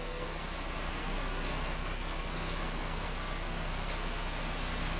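Fiat 418 AC bus's diesel engine idling steadily, heard from inside the passenger cabin. A short single-pitch beep sounds at the very start, and there are a few faint ticks.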